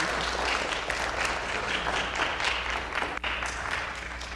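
Audience applause: many hands clapping together, thinning out and fading near the end.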